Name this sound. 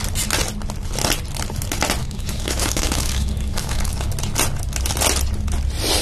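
plastic bag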